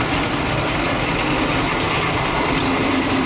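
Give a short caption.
Gauge 0 tinplate model train running on metal track.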